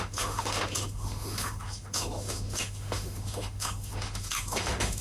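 Close-miked chewing and biting on fried pork rib and rib cartilage: irregular crisp crunches. A low thump comes near the end.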